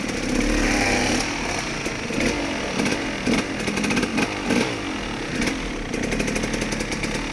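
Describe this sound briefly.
Dirt bike engine running while riding through the woods, its pitch rising and falling as the throttle is worked on and off, with scattered sharp knocks and clatter.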